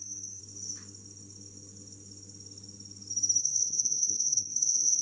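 Cricket chirping: a high, fast-pulsed trill, faint at first and loud from about three seconds in, with a brief break near the end. A low steady hum runs underneath.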